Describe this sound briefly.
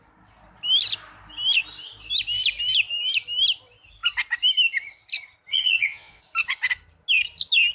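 Oriental magpie-robin (kacer) singing.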